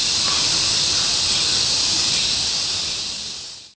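Insects shrilling steadily at a high pitch, one unbroken hiss-like chorus that fades out just before the end.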